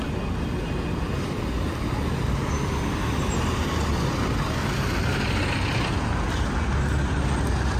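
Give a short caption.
City street traffic.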